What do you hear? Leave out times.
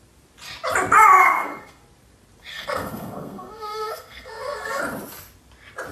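Four-month-old Boston terrier puppy vocalising in a tantrum.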